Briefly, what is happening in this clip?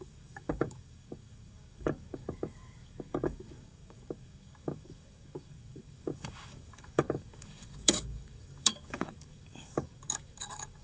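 Irregular metal clicks, clinks and knocks of hand work on the brake pedal linkage under a car's dashboard, fitting the brake master cylinder's push rod and mounting bolts in a cramped space.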